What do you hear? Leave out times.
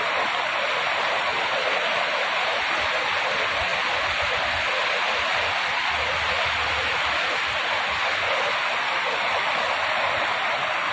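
A fast-flowing river rushing over stony shallows and small rapids: a steady, even rushing of water.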